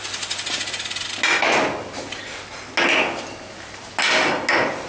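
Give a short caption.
Metal parts and tools being handled on a steel workbench.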